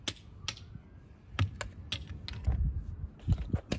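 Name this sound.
tool impacts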